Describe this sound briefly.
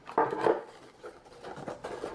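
Hard plastic box being handled and pried at by hand.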